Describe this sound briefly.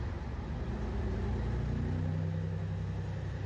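Diesel engines of a JR Shikoku 2700 series limited express railcar revving up as the train pulls away from the platform.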